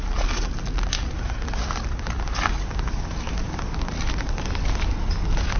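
Rain falling: many irregular drop ticks over a steady hiss.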